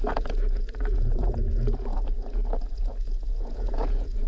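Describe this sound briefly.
Water noise heard through an underwater camera housing.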